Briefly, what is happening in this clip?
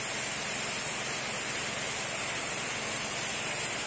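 Sunsine high-pressure washer spraying water, a steady loud hiss.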